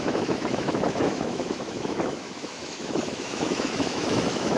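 Gusting storm wind buffeting the microphone, mixed with choppy waves sloshing and breaking against a wooden dock. A loud, continuous roar that swells and eases with each gust.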